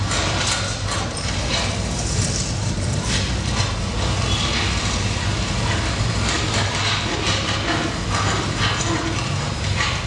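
A steady low, engine-like rumble from the projection show's sound system, under a noisy hiss, with a crowd murmuring.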